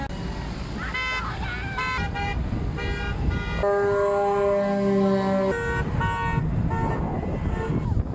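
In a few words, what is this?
vehicle horn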